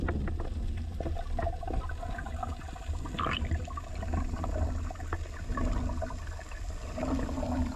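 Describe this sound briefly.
Underwater sound through a camera housing on a night dive: a steady low rumble of water moving against the housing, with scattered knocks and swishes from the diver's movement.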